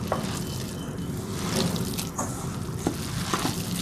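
A hand squeezing and mixing a wet mixture of cooked rice, chopped spinach, grated potato and gram flour: soft squelching with a few small, irregular smacks.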